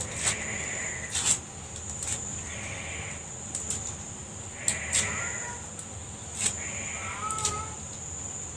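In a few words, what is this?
cat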